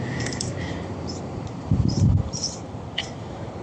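Blue painter's tape being peeled off painted car bodywork: faint scattered clicks and crackles, with a short, soft, low sound about two seconds in.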